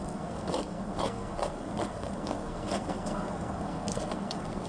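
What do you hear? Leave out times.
Close-up eating sounds: a person biting and chewing crispy fried fish and raw green vegetables, with many short sharp crunches and mouth clicks at an uneven pace, over a steady low hum.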